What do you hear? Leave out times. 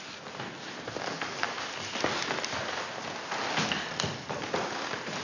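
Footsteps and shuffling of several people walking across a wooden floor: a scatter of faint, uneven taps and thuds.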